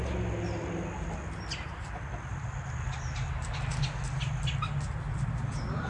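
Chickens clucking faintly over a steady low rumble, with scattered short, high calls.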